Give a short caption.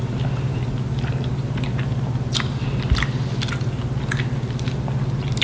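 Chewing and biting into crunchy fried chicken wings close to the microphone: scattered small crackles and clicks over a steady low hum.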